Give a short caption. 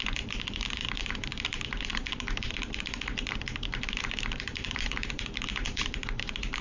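Typing on a Polaris 60% mechanical keyboard with lightly lubed Hippo linear switches and GMK Olivia keycaps.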